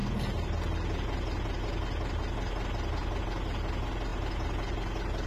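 Mitsubishi Strada's diesel engine idling steadily, heard from inside the cab. It is now starting and running with its faulty immobilizer antenna removed.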